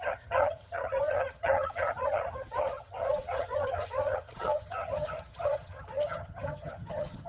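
Several rabbit hounds baying and yelping on a rabbit's trail: a fast, unbroken chorus of short, high, overlapping calls.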